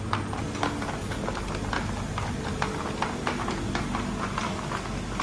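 Quick irregular clicks and taps, several a second, over a steady low hum.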